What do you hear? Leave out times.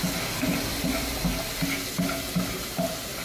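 Wooden spoon stirring rice and water in an aluminium pot: water sloshing.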